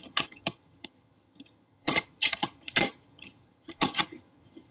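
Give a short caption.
Plastic 3x3 speedcube clicking and clacking as its layers are turned fast with one hand, in quick runs of turns broken by short pauses.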